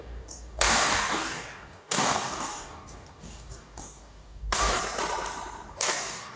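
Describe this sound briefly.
Badminton rackets striking a shuttlecock during a doubles rally.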